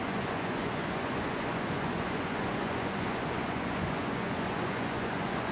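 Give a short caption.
Steady rush of whitewater pouring through a rapid on a creek running high after rain.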